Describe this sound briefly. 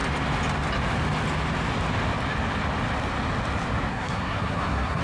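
Steady rumble of a freight train moving away past the grade crossing, fading slowly.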